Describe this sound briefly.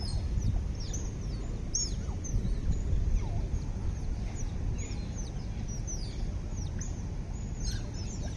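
A family of smooth-coated otters calling to each other with many short, high, falling chirps and squeaks.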